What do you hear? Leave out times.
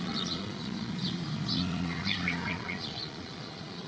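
Birds chirping in quick, continuous short notes, with a few lower gliding calls now and then, over a steady low background rumble.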